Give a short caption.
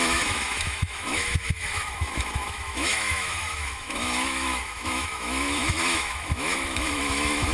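Off-road motorcycle engine revving up and falling back again and again as the rider works the throttle and gears over rough ground. Wind buffets the microphone, and there are frequent short knocks from the jolts.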